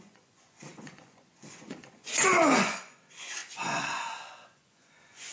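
A man breathing hard and straining while forcing an over-tightened lug nut loose with a four-way lug wrench. About two and a half seconds in comes a loud groan falling in pitch, followed by a long heavy exhale and another breath near the end.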